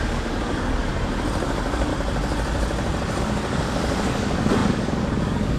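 Motorcycle underway at a steady pace: its engine running under steady wind and road noise.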